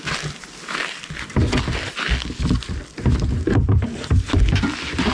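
Footsteps through dry grass and twigs, with rustling, crackling and irregular low thuds that begin about one and a half seconds in.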